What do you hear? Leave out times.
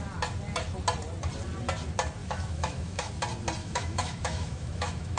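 Metal spatula rapidly chopping and scraping eggs and sausage on a hot flat steel griddle: a fast, irregular clatter of blade strikes over the sizzle of frying, with a steady low hum underneath.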